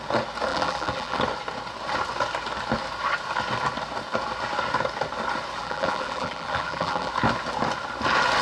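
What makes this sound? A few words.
ice cream maker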